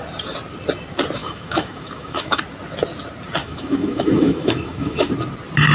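Metal fork and spoon clicking and scraping against a plate of noodles, with chewing in between. The loudest clinks come about five and a half seconds in.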